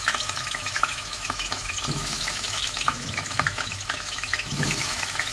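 Raw peeled potato chunks deep-frying in hot oil in an aluminium pot: a steady, dense sizzle full of fine crackles, as more pieces are added to the oil.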